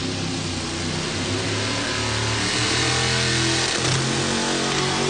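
Modified four-wheel-drive pulling truck's engine at high revs as it pulls the sled, its note climbing, dipping briefly about three and a half seconds in, then climbing again.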